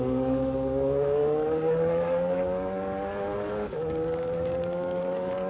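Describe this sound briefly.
Motorcycle engine accelerating, its pitch rising steadily.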